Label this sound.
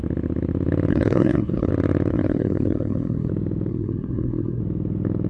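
motorcycle engine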